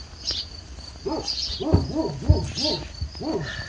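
A run of repeated hooting animal calls, about three a second, starting about a second in.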